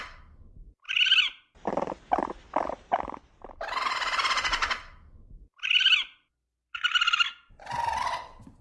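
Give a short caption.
Raccoon vocalizing.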